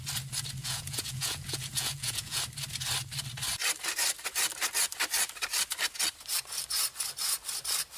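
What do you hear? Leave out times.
Handmade saw cutting through dry wooden logs in fast, even back-and-forth strokes.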